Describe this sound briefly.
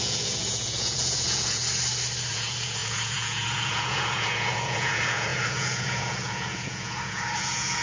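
Freight train rolling past and away: the steady low drone of a diesel locomotive at the rear of the train over the rumble and hiss of wheels on rail.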